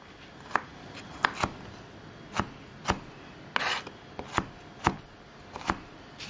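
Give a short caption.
Knife chopping garlic cloves on a wooden cutting board.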